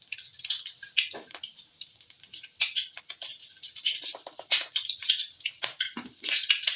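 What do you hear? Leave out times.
Cooking in a non-stick wok: a green slotted spatula and a wooden spoon knock and scrape against the pan as food is moved around.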